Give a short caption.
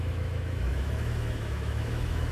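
Subaru Legacy driving on a paved road, heard at the side of the car: a steady low rumble of tyres, wind and engine, with a few sharp knocks.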